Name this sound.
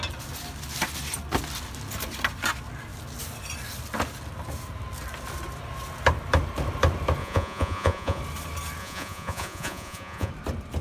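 cleaver chopping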